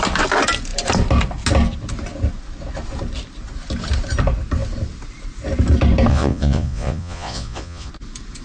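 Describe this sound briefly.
Fuel pump hanger assembly being handled and lowered into a car's fuel tank: irregular clicks, rattles and knocks of plastic and metal parts and corrugated wiring loom, with a few heavier knocks as it is seated in the tank opening.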